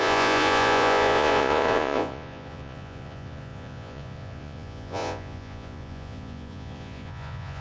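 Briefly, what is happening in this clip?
Diesel locomotive horns sounding several times.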